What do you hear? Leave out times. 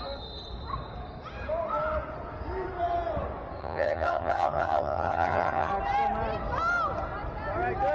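A basketball bouncing on a hardwood gym floor, with sneakers squeaking on the court.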